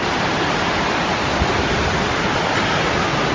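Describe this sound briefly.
Steady rush of flowing water from a mountain creek, an even hiss that holds level throughout.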